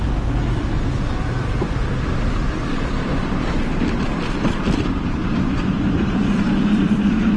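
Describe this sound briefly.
Steady low rumble of wind on the camera microphone while riding along a street, mixed with the noise of street traffic.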